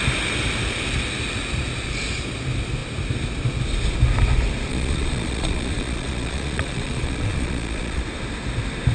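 Wind rumbling on the microphone over the wash of shallow surf running up the sand, loudest about four seconds in.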